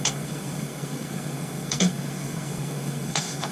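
Light plastic clicks and taps from a white plastic smoke alarm being turned over and fiddled with in the hands: one click, then a quick pair about one and a half seconds in, then two more near the end.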